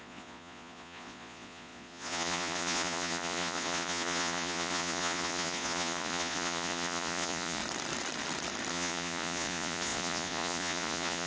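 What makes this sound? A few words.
rain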